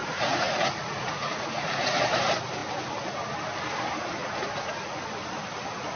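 Outdoor ambience: a steady high-pitched insect drone over a constant hiss, with two short bursts of rushing noise, about half a second and two seconds in.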